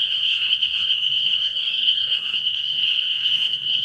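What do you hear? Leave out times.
A dense chorus of many small frogs calling together, a high-pitched, unbroken wall of calls that holds steady with no pauses.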